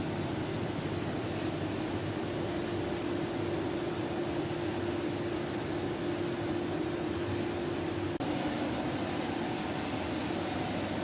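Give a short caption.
OMET Multifilm 520 flexo printing press running: a steady mechanical drone with a constant low hum.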